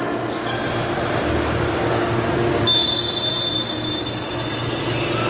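A referee's whistle gives one steady, shrill blast about three seconds in, lasting just over a second, over the gym's steady low hum.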